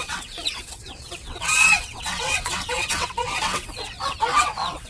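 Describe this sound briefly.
A flock of chickens clucking, with short calls coming one after another.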